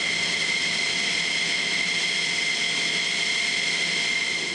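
Jet engine running, a steady high-pitched turbine whine over an even rush of noise.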